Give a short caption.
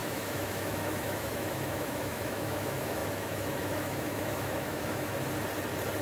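Cooker extractor fan running steadily with a hum, over pork frying in a wok.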